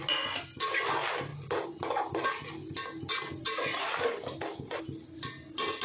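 A metal spoon stirring vegetables frying in a cooking pot, scraping and clinking against the pot with irregular repeated strokes.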